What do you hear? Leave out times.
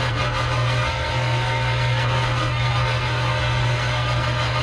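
Porsche 911 GT3 R race car's flat-six engine running at a steady, unchanging pitch as the car rolls slowly down the pit lane, heard from inside the cockpit.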